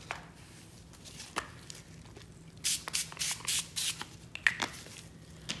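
Small pump-spray bottle of walnut stain misted onto a sheet of parchment paper: about five or six quick hissing sprays in a row, about two and a half seconds in, after a few faint handling clicks.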